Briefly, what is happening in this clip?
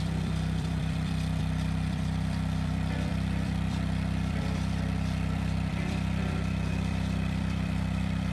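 Engine of a small tracked hedge-cutting machine running at a steady speed while its vertical cutter bar trims the hedge.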